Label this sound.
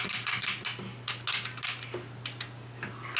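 electric guitar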